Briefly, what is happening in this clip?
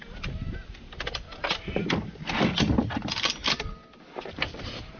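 Gear being handled in a duck boat: irregular rustling, knocks and bumps against the hull.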